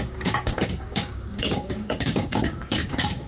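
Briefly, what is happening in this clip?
Raw cashew nuts being cracked open by hand with a small hammer on a stone block.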